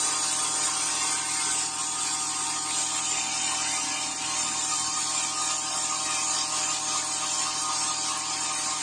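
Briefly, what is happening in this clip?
Kubota 2441 compact diesel tractor running with an ESS electrostatic orchard sprayer working: a steady mechanical whine from engine and sprayer blower over a constant rush of air.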